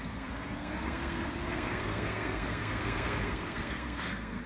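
Large truck's diesel engine heard from inside the cab, its pitch rising and then falling back as it is revved and eased off. A hiss comes in about a second in, with short sharper hisses near the end.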